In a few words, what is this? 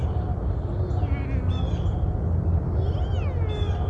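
animal call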